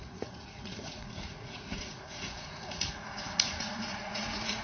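A heavy draught horse's hooves on turf as it moves around on a lunge line: irregular soft thuds and clicks over a steady low hum.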